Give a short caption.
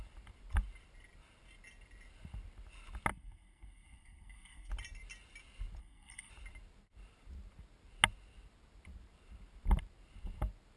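Metal climbing gear clinking and jangling irregularly as a climber moves over granite, over a low rumble of handling and movement.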